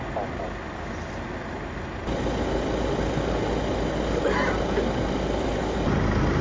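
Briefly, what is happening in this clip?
Outdoor sound at a road-accident scene in short cut-together shots.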